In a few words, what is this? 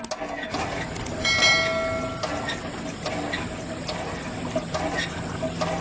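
water trickle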